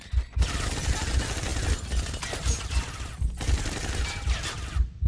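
Sustained automatic gunfire in a film soundtrack, starting about half a second in, dipping briefly past the middle and cutting out for a moment near the end, over a steady pulsing low thump.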